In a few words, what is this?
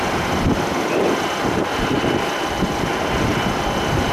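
jet engine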